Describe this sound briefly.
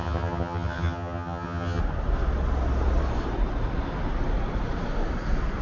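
Street traffic.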